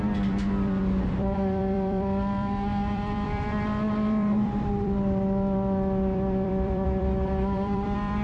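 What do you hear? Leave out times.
Honda Integra race car's four-cylinder engine heard from inside the cabin, running hard at high revs with its pitch climbing slowly through long pulls.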